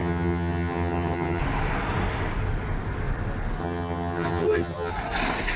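Car driving, heard from inside the cabin: a steady low rumble of road and engine. Near the end there is a brief loud voice call.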